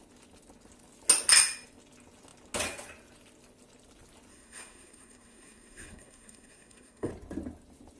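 Clinks and knocks of kitchenware at a clay tagine, the loudest a sharp clink with a brief ring about a second in. About six and a half seconds in comes a duller clunk as the earthenware tagine lid is set down onto its base to cover the dish.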